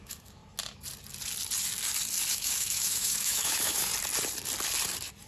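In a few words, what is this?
plastic wrapping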